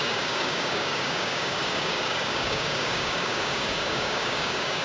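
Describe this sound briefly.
Creek water rushing steadily over rocks and small riffles.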